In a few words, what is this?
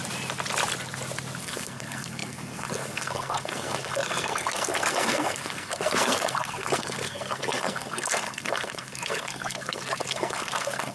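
water splashing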